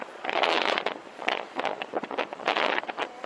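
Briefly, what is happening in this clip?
Wind buffeting the microphone in irregular gusts.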